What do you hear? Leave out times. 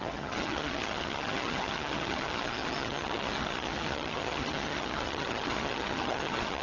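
Shallow creek water rushing and splashing over rocks in a steady rush.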